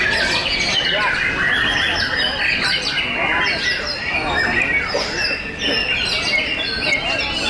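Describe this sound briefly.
Several caged white-rumped shamas (murai batu) singing at once in a dense, continuous chorus of rapid varied whistles, chirps and harsh notes, with a murmur of people's voices underneath.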